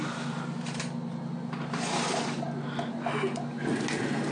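Low-level handling noise and small clatter at a table, with a short rush of hiss about two seconds in and a sharp click near the end.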